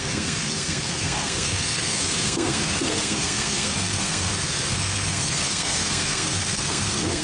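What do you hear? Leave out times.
Food frying and sizzling in pans over gas burners, with four sharp metal clanks of a ladle and spoons against the pans.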